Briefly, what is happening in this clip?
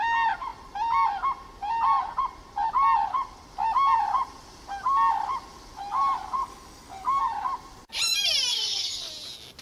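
Animal calls.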